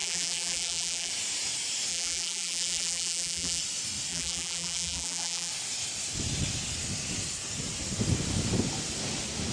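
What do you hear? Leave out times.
Small industrial saddle-tank steam locomotive pulling away, with a loud steady hiss of steam from its open cylinder drain cocks.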